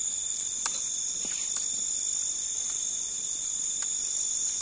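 Crickets chirring steadily in two unbroken high pitches, with a few faint clicks.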